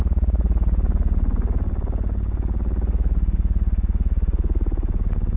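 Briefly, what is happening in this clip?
Steady low mechanical drone with a fast, even flutter.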